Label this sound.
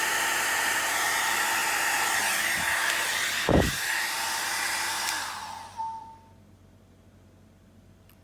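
blower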